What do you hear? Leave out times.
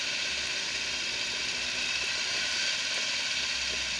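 Steady hiss of wind and road noise on a motorcycle-mounted camera riding among a group of motorcycles, with faint engine sounds rising and falling underneath.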